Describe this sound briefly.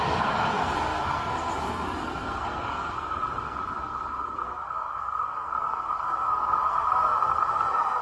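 A train running over the track, with wheels rattling over the rails.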